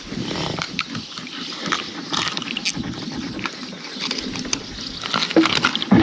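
Scattered small clicks and rustling as a caught zander is unhooked with pliers: metal pliers and lure hooks clicking together, with clothing rustle. The clicks come thickest in the last second or so.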